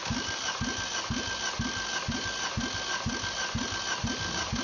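Opel 1.6 Z16XER four-cylinder engine cranked over on its starter motor for a compression test on cylinder two. A steady starter whine runs under a low pulse about twice a second as the engine turns over without firing. The cylinder builds 9 kg/cm² of compression.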